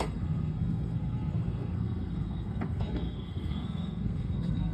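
Steady rumble of road traffic passing a roadside stall, with a sharp click about a quarter of a second in.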